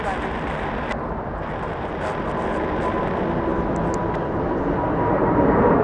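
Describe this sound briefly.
A Boeing 747 freighter's four jet engines at go-around thrust as the aircraft climbs away overhead.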